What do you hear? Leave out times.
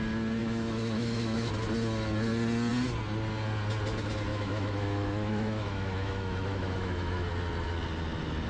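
Dirt bike engine heard from the rider's handlebar camera, its pitch rising and falling several times as it accelerates.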